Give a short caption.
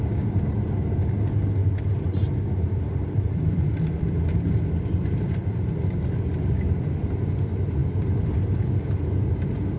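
Car driving at a steady speed, its engine and tyre rumble on a concrete road heard from inside the cabin as a constant low drone.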